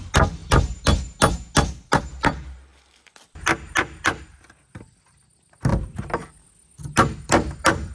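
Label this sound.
hammer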